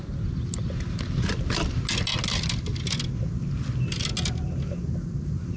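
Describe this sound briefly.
Clicks and light rattles from unhooking a small, just-landed crappie, in two clusters.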